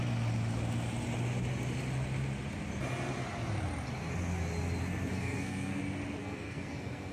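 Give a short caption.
Busy roundabout traffic: cars and pickup trucks driving past close by, with a steady rumble of engines and tyres.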